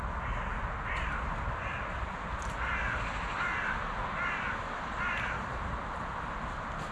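A crow cawing, about six short harsh calls in a row that stop about five and a half seconds in, over a steady low rumble.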